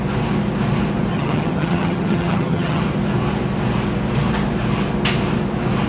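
A steady low hum throughout, with a couple of faint short clicks in the second half.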